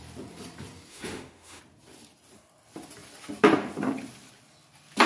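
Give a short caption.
Polystyrene packing blocks pulled off a new electric oven and set down, with four loud knocks and rustles, and plastic wrap crinkling in between.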